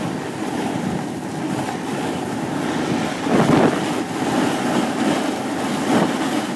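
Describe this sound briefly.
A snowboard sliding and scraping over snow while riding downhill, with wind rushing over the microphone. The rush swells and eases unevenly.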